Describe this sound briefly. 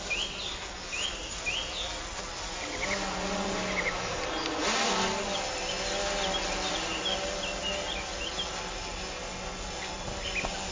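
Quadcopter drone flying overhead, its rotors a steady buzzing hum that rises and falls in pitch as it manoeuvres.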